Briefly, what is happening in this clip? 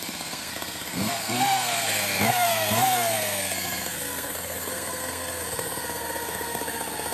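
Poulan 2150 two-stroke chainsaw running.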